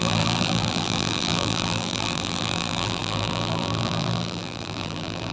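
JCB backhoe loader's diesel engine running as it drives along the road and moves away, growing a little quieter about two-thirds of the way through, with a motorcycle passing near the start.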